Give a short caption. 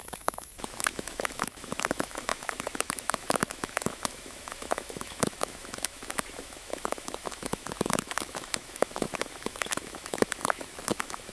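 Light rain pattering: a steady scatter of irregular drops ticking close by.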